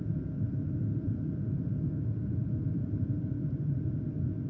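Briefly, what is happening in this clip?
Steady cabin noise inside a Boeing 737-800 in flight: a low, even rumble of the CFM56-7B jet engines and airflow, with a faint steady high whine over it.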